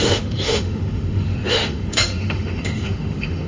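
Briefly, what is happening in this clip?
Metal fork and spoon clinking and scraping against a ceramic bowl of noodles while eating: a dozen or so short, scattered clinks.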